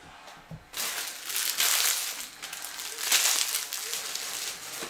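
A stack of trading cards being handled, with rustling and crinkling in bursts starting about a second in, loudest twice.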